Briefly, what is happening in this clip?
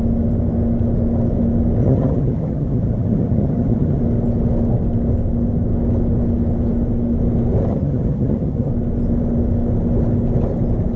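Scania K310UB bus's 8.9-litre five-cylinder DC9 diesel and ZF Ecomat automatic driveline running at steady cruise, heard from inside the front of the bus: a constant low rumble of engine and road noise with faint steady whines on top.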